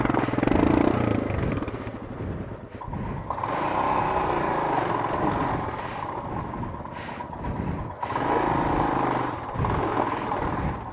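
Single-cylinder motorcycle engine running at low speed over a rough dirt trail, its note settling into a steadier, higher drone about three seconds in.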